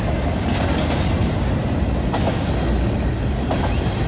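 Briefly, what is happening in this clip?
Double-stack container well cars of a freight train rolling past close by: a steady heavy rumble of steel wheels on rail with rapid clicking as the trucks pass over the rail joints. Three brief high squeals rise over it.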